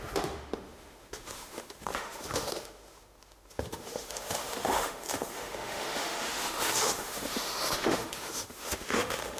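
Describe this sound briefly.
Packaging being handled during an unboxing: a cardboard box and its flaps knocked and shifted, a foam packing sheet pulled out, and plastic bubble wrap rustling and crinkling, with many irregular clicks, knocks and thunks.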